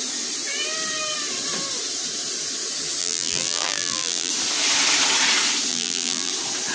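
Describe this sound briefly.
Kitchen faucet running steadily, filling a plastic measuring pitcher with water, with a couple of light knocks.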